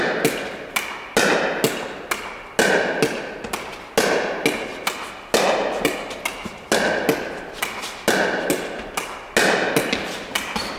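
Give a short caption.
A pickleball rally against a wall: a Six Zero paddle hitting a plastic pickleball.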